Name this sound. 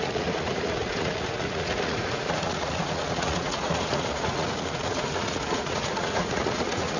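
car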